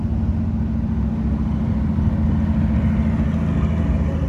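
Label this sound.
tractor engine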